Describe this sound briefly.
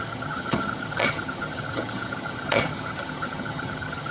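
A cat's claws clicking and tapping on a plastic computer monitor casing as it shifts its feet.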